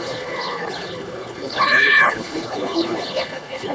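Crowd murmur with a high-pitched, drawn-out cry about two seconds in that rises and then falls, the loudest sound here; a fainter, slowly falling cry comes in the first second.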